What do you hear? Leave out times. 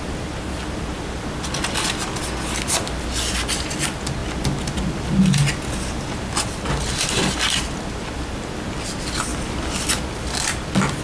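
A run of small clicks, taps and scratchy brushing from hand tools at work: a watercolour brush dipped in a glass water jar, worked on a ceramic plate and on crepe paper petals, and petals handled with tweezers.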